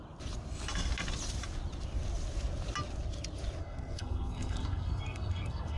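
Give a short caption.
Sharp clicks and clatter from the metal frame of a whitebait scoop net as it is handled and opened out.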